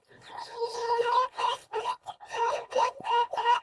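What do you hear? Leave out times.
Chicken clucking.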